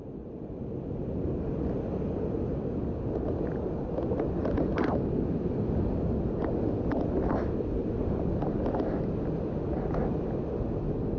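Wind buffeting the microphone as a low, steady rumble, with a few faint knocks about four and a half and six and a half seconds in.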